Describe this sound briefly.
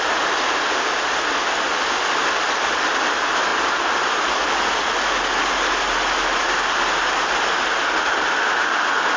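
Water rushing and churning steadily into a canal lock chamber through the opened gate paddles as the lock fills.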